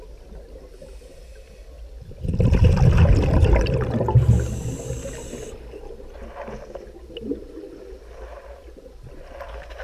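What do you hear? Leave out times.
Scuba regulator breathing underwater.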